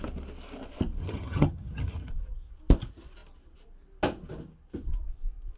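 Cardboard shipping case being handled and shrink-wrapped card boxes lifted out and set down: rustling and scraping with several knocks, the sharpest about two and a half seconds in.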